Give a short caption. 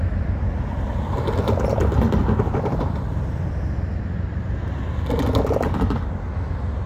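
Low, steady rumble of a diesel freight train running away down the line.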